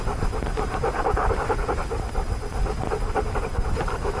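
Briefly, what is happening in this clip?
A dog panting rapidly and steadily.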